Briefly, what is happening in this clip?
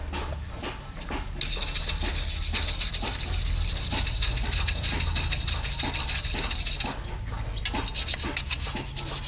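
Wire brush scrubbing a blackened brass letter, in quick scratchy strokes with two short pauses. The brushing rubs back the dark coating to give the brass an antique finish.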